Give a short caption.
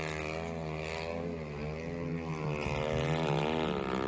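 A snow machine's engine running at high revs as it climbs a deep-powder slope.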